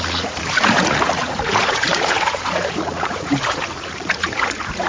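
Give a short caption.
Kayak paddles dipping and splashing in calm water.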